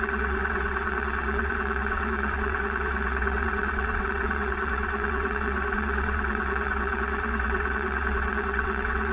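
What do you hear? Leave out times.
A vehicle's engine running steadily: an unchanging hum with a deep rumble underneath, heard from on board.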